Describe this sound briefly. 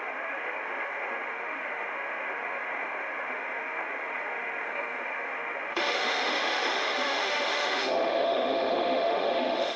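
Shortwave static hissing from an Icom communications receiver as it is tuned across the 22-meter band between stations.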